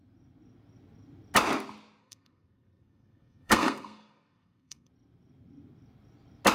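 Three gunshots from a Colt Model 1901 Army double-action revolver firing .38 Special rounds in its .38 Long Colt chambers, about two to three seconds apart. Each shot is a sharp crack with a short fading tail, and a faint click follows each about a second later.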